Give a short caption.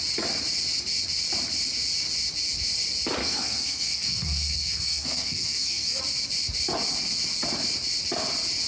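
Padel rally.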